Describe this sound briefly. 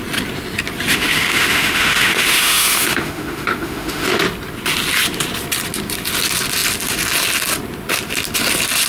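Cardboard valve box being opened by hand: scattered scrapes and snaps of the card.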